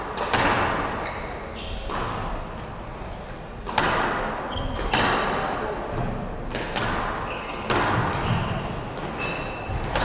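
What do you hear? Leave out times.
Squash rally.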